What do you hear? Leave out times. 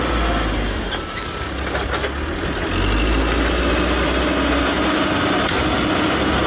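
Caterpillar 434E backhoe loader's diesel engine running and revving up and down under load as the machine pushes and dumps earth with its front bucket, with an occasional sharp clank.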